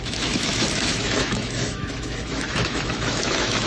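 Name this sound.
plastic bag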